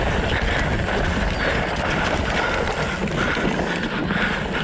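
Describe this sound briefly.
Mountain bike descending a dirt singletrack at race pace: tyres rolling over dirt and roots and the bike rattling and clattering, as a steady rushing noise throughout.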